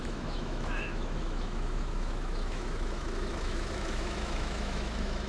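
Street ambience: a steady low rumble of vehicle traffic, with people's voices.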